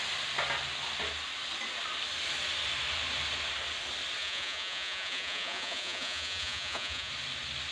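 Stuffed okra frying in hot mustard oil in a steel kadhai, a steady sizzling hiss. A steel spatula knocks against the pan a few times as the pieces are spread out and turned.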